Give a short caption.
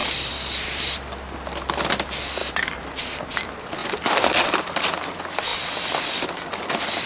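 Aerosol spray-paint can with a fat cap hissing in short bursts, starting and stopping many times as each tag's letters are sprayed.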